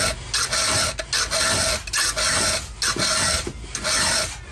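A round chainsaw file being stroked by hand through a saw-chain cutter tooth, rasping steadily at a little under two strokes a second with a faint metallic ring. The strokes are sharpening the cutter and raise a burr on its edge.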